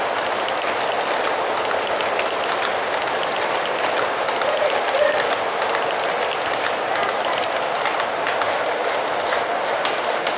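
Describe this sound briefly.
O scale model passenger train rolling past on the layout's track: a steady rolling rumble of the cars' wheels, with a rapid run of small clicks as the wheels cross the rail joints.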